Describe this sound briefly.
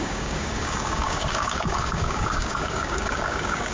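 Tea poured from a small metal teapot into a glass.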